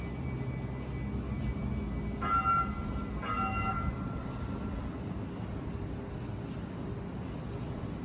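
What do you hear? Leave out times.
Steady low hum of a powered-up streetcar standing at the curb, mixed with street noise.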